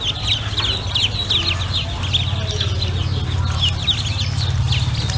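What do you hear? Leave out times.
A group of Pekin ducklings peeping continuously, many rapid high chirps overlapping.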